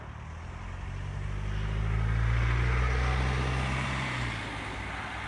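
A car driving past on a wet lane: its engine and tyre noise on wet tarmac swell to a peak about two and a half seconds in, then fade as it drives away.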